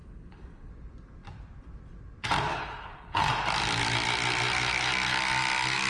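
Cordless screw gun with a socket driving a lag screw into wood: a short burst of the motor about two seconds in, then a steady run of about three seconds that stops as the screw is drawn snug.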